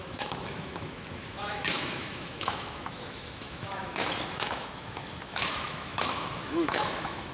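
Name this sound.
shoe squeaks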